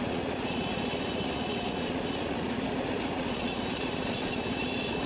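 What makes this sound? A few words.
motor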